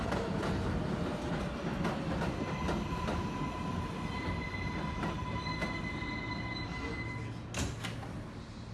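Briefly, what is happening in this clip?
A New York 7-line subway train of R188 cars rolls past on the elevated track, its wheels clacking over the rail joints.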